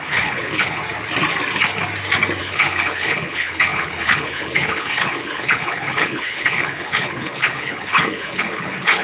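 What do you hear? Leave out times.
Milk squirting from a cow's teats into a plastic bucket during hand milking, a short spurt with each squeeze, over and over.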